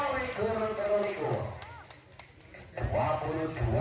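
A man's voice speaking, the match commentary, with a short lull about two seconds in that holds a few sharp clicks.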